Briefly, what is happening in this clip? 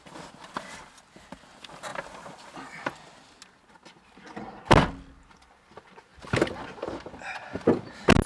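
Inside a car: rustling and knocking as snowboards and bags are pushed into the back seat.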